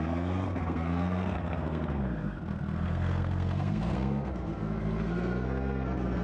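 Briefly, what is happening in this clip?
Lancia Delta HF Integrale rally car's turbocharged four-cylinder engine starting.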